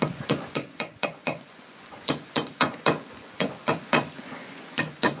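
Light metal-on-metal hammer taps, about fifteen in quick groups of two to six, as a metal dust shield is tapped onto the steering knuckle of a Lada Oka's front hub around a new wheel bearing.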